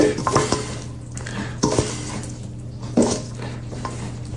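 Soft rustling of dressed salad leaves and a few light taps as salad is tipped from a stainless steel mixing bowl into a serving bowl and spread by a gloved hand, over a faint steady hum.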